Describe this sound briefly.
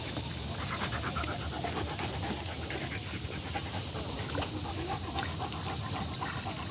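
A Rottweiler panting steadily.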